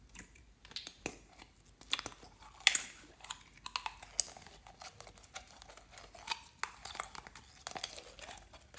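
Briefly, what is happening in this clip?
Clear jelly slime being squeezed and worked out of a thin plastic cup by hand.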